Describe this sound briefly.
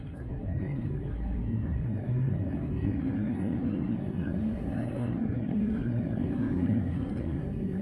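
Mercedes-Benz Citaro bus heard from inside while under way: its OM457LA six-cylinder diesel engine runs with road noise, the engine note rising and falling as the bus speeds up and slows.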